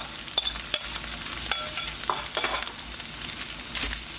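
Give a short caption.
Nasi goreng sizzling in a pan as a spatula stirs and tosses the rice, vegetables and egg, with frequent sharp clicks and scrapes of the spatula against the pan.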